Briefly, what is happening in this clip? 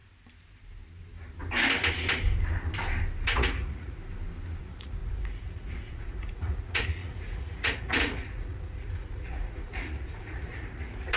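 Passenger lift with an inverter-driven drive travelling up in the shaft: a steady low hum with a series of sharp clicks and clunks from the car and shaft equipment, bunched in groups of two or three.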